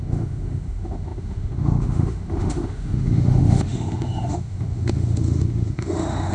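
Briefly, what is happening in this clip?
Domestic cat purring loudly and continuously.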